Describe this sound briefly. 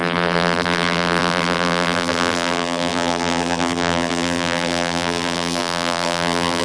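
A pack of hobby stock race car engines running at speed around an oval.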